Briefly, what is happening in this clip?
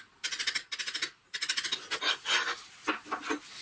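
Quick light taps of a mallet on a steel letter-carving chisel, cutting letters into Welsh slate, with the scratch of chipped stone.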